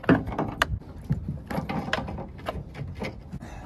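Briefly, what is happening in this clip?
Irregular metallic clicks and rattles of a Stihl chainsaw's chain and bar being handled as the thrown chain is put back on and the side cover refitted.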